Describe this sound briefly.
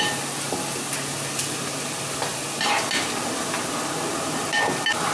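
Sliced meat and vegetables sizzling loudly in a hot frying pan while being stirred with a wooden spatula.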